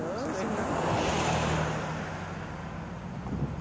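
A car going past on the street, its noise swelling to its loudest about one and a half seconds in and then easing off, over a low steady hum, with a brief voice near the start.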